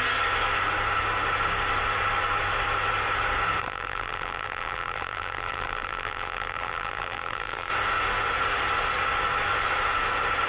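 Sound decoder of a PIKO H0 model of the DB class 364 diesel shunting locomotive playing its diesel engine sound through the model's loudspeaker, idling steadily. A faint high hiss joins about seven and a half seconds in.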